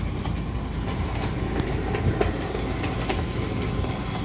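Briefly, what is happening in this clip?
Bachmann Thoroughbred HO scale model train running on its track: a steady running noise with scattered faint clicks of the wheels over the rails.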